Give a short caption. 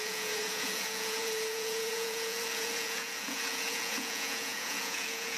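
Euroclean WDX2 wet-and-dry vacuum cleaner running steadily, a high motor hum over the rush of suction.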